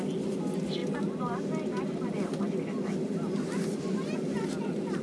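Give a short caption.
Airliner cabin noise while taxiing after landing: a steady low drone from the jet engines and cabin air system, with a constant hum in it. Faint voices are heard over it.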